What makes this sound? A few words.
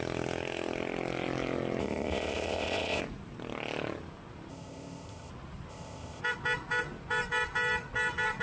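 vehicle horn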